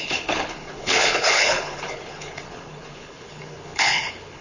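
Pressure cooker lid being unlocked and lifted off: a brief metallic scrape and rattle about a second in, then a single sharp clank near the end. The cooker has fully depressurised, so there is no hiss of steam.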